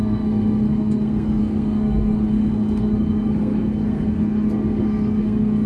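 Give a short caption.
Cabin noise of a Ryanair Boeing 737 taxiing after landing: the jet engines at taxi power make a steady rumble with a constant low hum.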